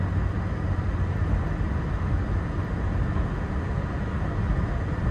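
Walt Disney World Mark VI monorail heard from inside the car while running along its beam: a steady, even rumble with a thin steady whine above it.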